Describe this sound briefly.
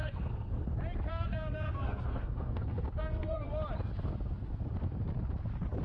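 Bass boat running on plane at speed over choppy water, with heavy wind rushing over the microphone as a steady loud roar. A man's voice breaks through it in short stretches.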